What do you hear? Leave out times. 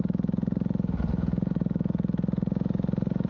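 Motorcycle engine running steadily at a constant cruise, with no revving or gear changes.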